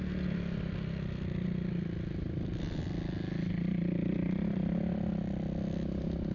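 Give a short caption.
Enduro motorcycle engine running at a steady pace while the bike rides along a snowy track.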